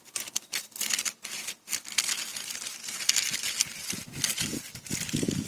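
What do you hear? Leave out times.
Small plastic toy car pushed by hand through loose dry dirt and pebbles.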